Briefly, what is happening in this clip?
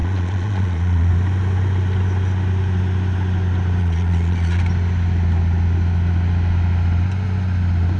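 Diesel engine of heavy earthmoving equipment running steadily with a low, even hum that dips briefly a few times.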